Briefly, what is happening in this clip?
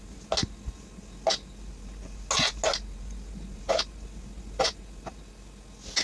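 Metal spoon clinking and scraping against a glass cup and mixing bowl while spooning soft cheesecake filling: a dozen or so irregular sharp clicks.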